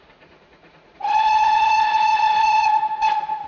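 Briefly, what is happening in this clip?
A locomotive sounds two single-note blasts over the steady noise of a moving train.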